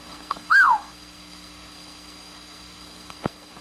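A single short whistle about a second in, rising briefly and then falling in pitch, over a steady low hum from the old film soundtrack. A faint click comes near the end.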